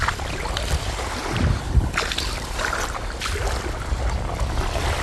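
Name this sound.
waves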